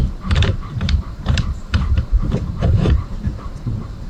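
A string of light, irregular metallic clicks and taps from the double boat-seat mount's collar and hardware being adjusted and tightened on the seat post.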